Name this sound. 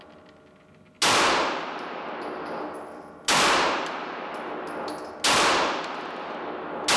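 pistol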